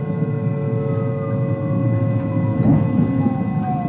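Hitachi IGBT-VVVF inverter and traction motors of a JR West 223 series electric train, heard on board over the rumble of the train running. Their whine falls slowly in pitch as the train slows under electric braking on the approach to a station. A single sharp knock comes about three seconds in.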